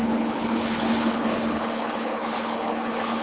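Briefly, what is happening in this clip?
Steady electrical hum of a few steady tones, typical of a nearby power substation and high-voltage lines.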